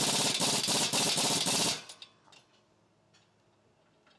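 Air impact wrench running in a rapid, loud hammering burst, tightening the nut on a coilover strut-to-steering-knuckle bolt, and stopping about two seconds in. A few faint clicks follow.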